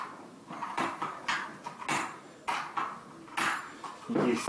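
Hard plastic clicks and knocks as the side cover of a chainsaw (the chain-brake cover) is worked loose by hand. There are about two sharp clicks a second, and the loudest pair comes near the end.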